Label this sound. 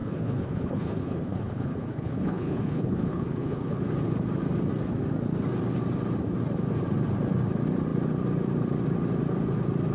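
motor scooter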